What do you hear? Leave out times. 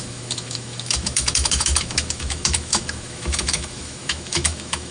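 Typing on a computer keyboard: irregular keystrokes, some in quick short runs, with a few dull low knocks from the keys.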